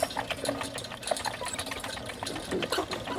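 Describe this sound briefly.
Hamster running in an exercise wheel.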